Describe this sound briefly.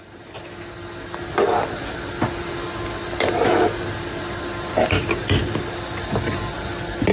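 Pots boiling on a stovetop: a steady bubbling hiss under scattered clinks and knocks of a pot lid and a metal spoon against the pot.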